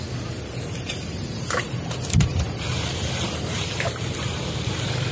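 Handling noise while a fishing rod is moved about: a faint tap and then one sharper knock about two seconds in, over a low steady hum.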